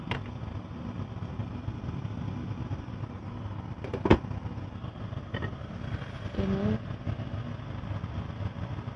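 Steady low rumble over the stove, with one sharp metallic clink of a stainless pot lid about halfway through and a couple of lighter clinks.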